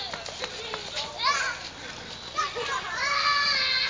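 Children shouting and calling out while playing outdoors: a short high rising shout about one and a half seconds in, then a longer, held high-pitched yell near the end.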